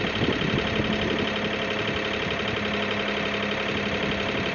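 Sailboat's newly installed inboard diesel engine running steadily under way, with a steady low hum and a dense, even mechanical clatter.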